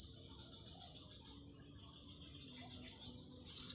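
Continuous high-pitched insect chorus, with a fainter pulsing insect call repeating a few times a second beneath it.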